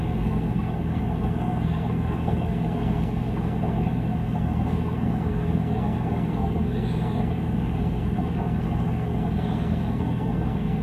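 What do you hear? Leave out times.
Steady low hum of running reef-aquarium equipment, with a few faint clicks as the LED controller's menu buttons are pressed.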